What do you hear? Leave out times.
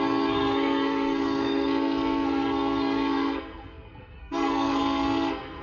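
Nathan K5LLA five-chime air horn on a Union Pacific SD70AH locomotive sounding the grade-crossing signal.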